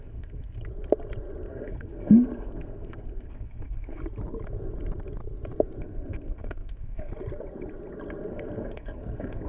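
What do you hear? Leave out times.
Muffled underwater wash of moving water heard through an action camera's waterproof housing while snorkeling, with scattered short clicks throughout.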